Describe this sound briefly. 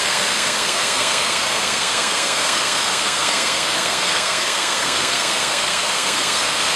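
Waterfall in full flood after days of steady rain: a steady, loud rush of falling water that never lets up.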